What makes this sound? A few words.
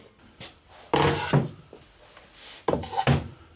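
table saw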